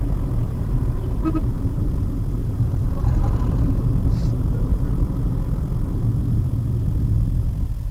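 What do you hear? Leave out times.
Steady low road and engine rumble inside a Maruti Suzuki WagonR's cabin while it drives along a road, picked up by the dashcam's microphone.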